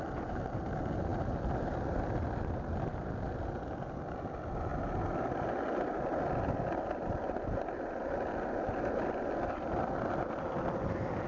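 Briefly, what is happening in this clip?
Skateboard wheels rolling over rough asphalt: a steady, loud rumble as the board is towed along by a dog.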